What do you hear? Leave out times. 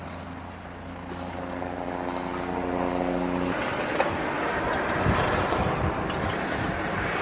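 Aircraft passing low overhead.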